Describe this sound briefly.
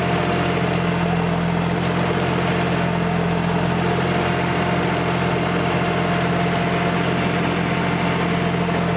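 John Deere 5075E tractor's diesel engine running steadily while it pulls an E12 rotary cutter slowly through thick brush.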